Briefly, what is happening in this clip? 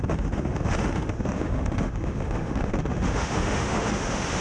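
Freefall wind rushing and buffeting over the skydiver's camera microphone, a steady loud roar of noise.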